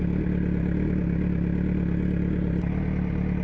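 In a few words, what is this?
motorcycle engine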